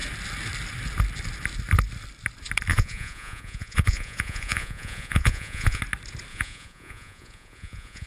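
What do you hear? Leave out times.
Snowboard sliding down a wind-packed slope, the board hissing and scraping over the snow, with low wind rumble on the camera microphone.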